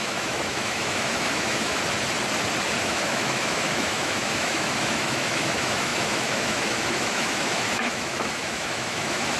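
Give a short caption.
Small mountain stream cascading over rocks in a steady, even rush of water. A few short sharp knocks stand out against it now and then.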